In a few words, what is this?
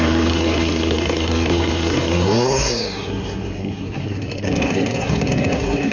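string trimmer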